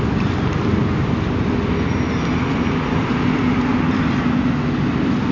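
Steady low rumble of a running engine, with a faint steady hum in it.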